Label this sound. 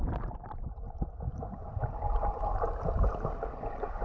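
swimmer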